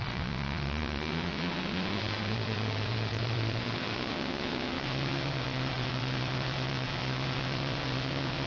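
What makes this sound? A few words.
diesel engine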